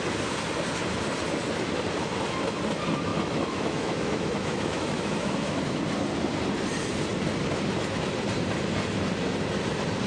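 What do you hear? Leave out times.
Freight cars (tank cars, boxcars and covered hoppers) rolling steadily past close by: a continuous loud rumble and clatter of steel wheels on the rails, with clicks as the wheels cross rail joints.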